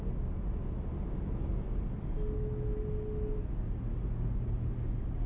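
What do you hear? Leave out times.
Car driving, heard from inside the cabin: a steady low engine and road rumble.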